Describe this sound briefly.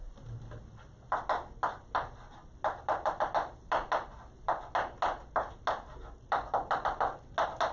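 Chalk writing on a chalkboard.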